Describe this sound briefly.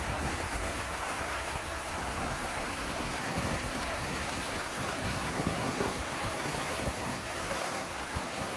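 Water rushing steadily through a breach in a beaver dam as sticks and mud are pulled out of it, with a couple of brief splashes.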